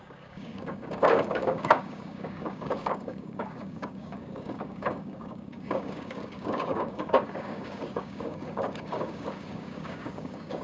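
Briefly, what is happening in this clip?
Swamp water buffalo hooves knocking irregularly on a wooden log ramp, with water splashing, as the buffalo climb out of the lake into their pen. A steady rush of wind and water lies under it.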